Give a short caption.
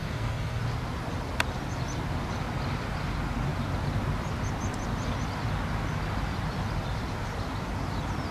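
Airbus A320-214's CFM56 jet engines at taxi power as the airliner lines up, a steady distant rumble and hum.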